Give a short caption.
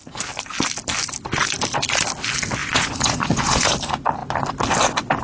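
Close-miked wet chewing and lip smacking of a mouthful of rice and mutton eaten by hand: a rapid, sticky stream of mouth clicks with brief pauses.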